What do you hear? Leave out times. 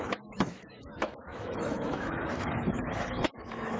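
Skateboard wheels rolling on asphalt, broken by sharp clacks of the board.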